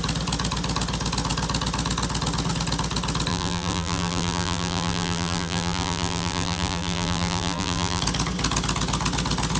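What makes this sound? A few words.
motorcycle engine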